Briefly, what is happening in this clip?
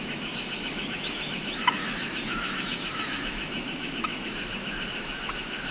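Outdoor birdsong.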